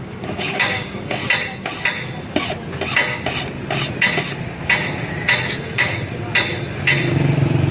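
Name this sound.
hand file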